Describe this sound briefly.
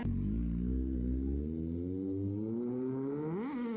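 Kawasaki Z900 superbike's inline-four engine being revved.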